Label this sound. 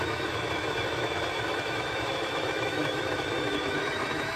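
chainsaw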